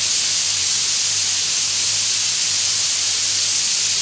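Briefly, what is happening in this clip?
Steady hiss with a low hum under it, unchanging throughout: the background noise of an old speech recording with no one talking.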